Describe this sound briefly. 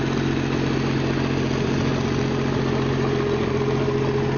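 Sonalika mini tractor's diesel engine running steadily under load, driving a rear PTO rotavator that churns the soil as the tractor tills between crop rows.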